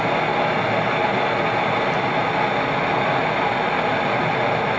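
Two handheld gas torches firing into a small ceramic kiln, their flames making a steady, even hiss as the crucible inside heats to cherry red.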